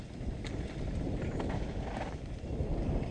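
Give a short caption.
Downhill mountain bike descending a dirt trail: a steady rumble of tyres on dirt and wind buffeting the helmet-mounted microphone, with scattered short clicks and rattles from the bike over bumps.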